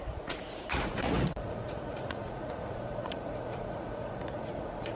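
Two dull knocks about a second in, then a steady hum with a faint tick now and then.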